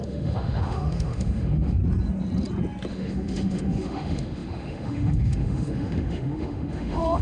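Voices talking in the background over a constant low rumble.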